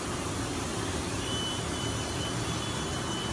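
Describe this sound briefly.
Suction unit of a cutting-fluid filtration machine running steadily, its hose drawing oil-and-water coolant emulsion out of a CNC machine's coolant tank: a steady low hum under a broad hiss, with a thin high whistle that comes and goes.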